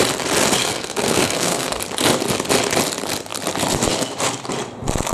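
Crinkling of sealed plastic polybags full of Lego bricks being handled and turned over. A quick run of sharp clicks comes near the end.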